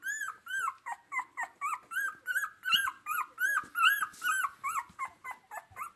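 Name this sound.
puppy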